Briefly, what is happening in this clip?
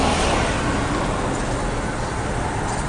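Steady car engine and road noise from a vehicle driving along.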